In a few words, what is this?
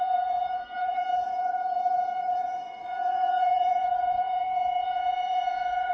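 siren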